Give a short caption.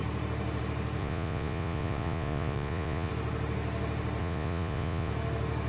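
Hydraulic car baler's power unit running steadily, a constant machine hum with low droning tones, while its grab crane lowers a car body into the press box.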